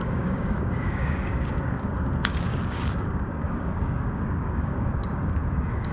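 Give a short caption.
Steady low rumble of wind buffeting the microphone, with a few light clicks from the rod and reel being handled.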